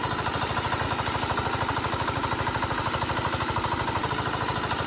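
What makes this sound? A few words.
toy motor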